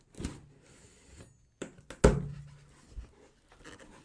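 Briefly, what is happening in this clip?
Product packaging handled close to the microphone: wrapping crinkling and tearing.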